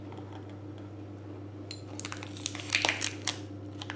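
A foil-wrapped packet of marzipan crinkling as it is handled, with a rapid run of short crackles starting about two seconds in and dying away near the end.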